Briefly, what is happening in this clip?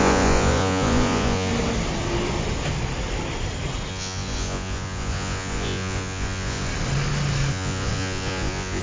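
Congested road traffic: many engines running at crawling speed in a jam.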